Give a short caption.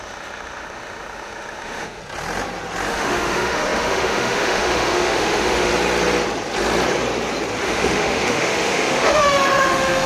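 Mahindra 475 DI tractor's diesel engine working hard as the tractor is stuck in mud.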